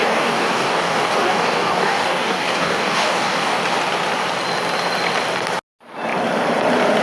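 Steady rain falling on leaves and grass, an even hiss with a few faint sharp drip ticks. The sound cuts out for a moment about two-thirds of the way through, then resumes.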